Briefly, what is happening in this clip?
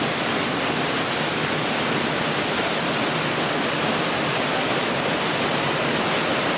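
Nunobiki Falls: the steady, unbroken rush of falling water, an even hiss with no change in loudness.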